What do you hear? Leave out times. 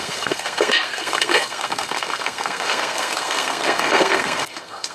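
A spatula stirring fish curry in a metal pan.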